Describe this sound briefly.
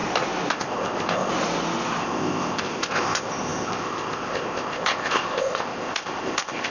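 Small boxes of fishing hooks being handled, opened and set down: irregular light clicks and taps over a steady low hum.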